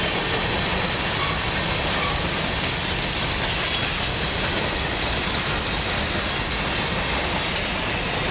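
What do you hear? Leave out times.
Norfolk Southern freight train's covered hopper cars rolling steadily past close by, steel wheels clattering on the rails.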